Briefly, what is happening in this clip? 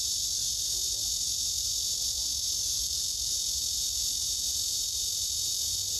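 Black cicadas (Cryptotympana atrata) singing.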